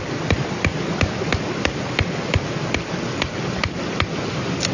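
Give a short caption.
A river running steadily.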